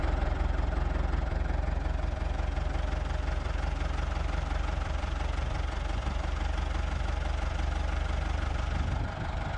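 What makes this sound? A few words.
tractor engine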